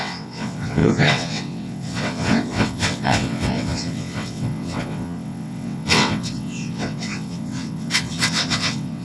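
Metal tongs and a knife clinking and scraping against an aluminium roasting pan while sawing at a large, tough piece of grilled meat. There are scattered small clicks, a sharp clack about six seconds in, and a quick run of clicks near the end.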